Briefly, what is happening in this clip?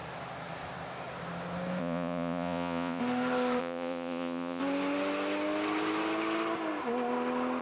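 2007 Porsche Cayman S flat-six with an AWE Tuning stainless catback exhaust, accelerating hard as the car approaches and passes.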